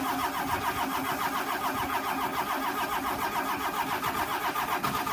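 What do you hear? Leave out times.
Intercooled 12-valve Cummins diesel cold-starting at 23°F with no block heater.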